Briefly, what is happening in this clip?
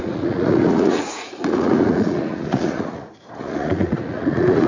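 Skateboard wheels rolling on a wooden ramp.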